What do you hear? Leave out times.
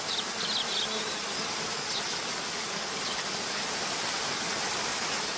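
Steady rush of falling water, with a faint buzz and a few short high chirps, like birds.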